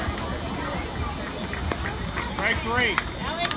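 Spectators' voices talking in the background over a low rumble of wind on the microphone, with a few faint knocks.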